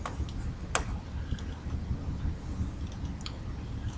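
A few sparse computer mouse clicks, the sharpest about a second in, over a steady low room hum.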